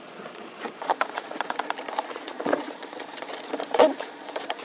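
Irregular small plastic clicks and knocks as a radio faceplate is handled and seated on its dashboard mounting bracket and a hand screwdriver works at the mount, with a louder knock about four seconds in.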